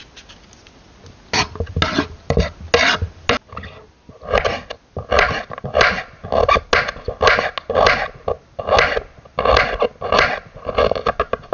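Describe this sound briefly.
A kitchen knife scraping the skin off raw carrots on a bamboo cutting board, with faint scrapes and light taps.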